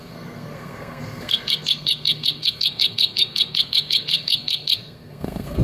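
Plain prinia singing a fast, even run of about twenty identical high chirps, some six a second, for about three and a half seconds. A short low thud follows near the end.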